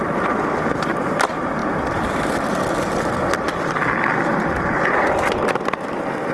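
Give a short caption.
Skateboard wheels rolling over rough concrete with a continuous rolling noise, broken many times by sharp clacks as boards are popped and land on flatground tricks.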